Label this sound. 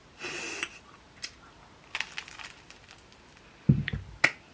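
clapping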